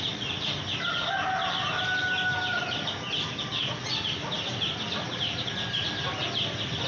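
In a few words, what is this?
rooster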